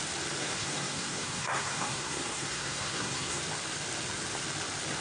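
Chopped okra sizzling in a pan on hot oil and tomato masala, a steady frying hiss. A single sharp knock sounds about two seconds in.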